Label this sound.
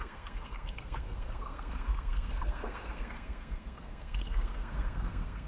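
kayak paddling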